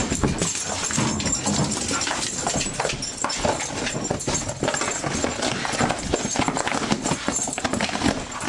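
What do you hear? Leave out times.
Dogs ripping and chewing apart a cardboard box: a continuous dense run of tearing, crunching and scuffling.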